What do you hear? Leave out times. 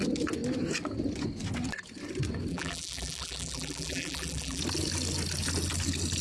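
Water running and trickling steadily along the long drinking trough of a pigeon transport trailer, over a constant low hum.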